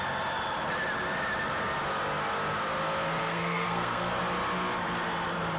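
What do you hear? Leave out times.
Trans Am race car engine heard from on board, running hard at a steady high pitch with small dips and rises in revs through the corners.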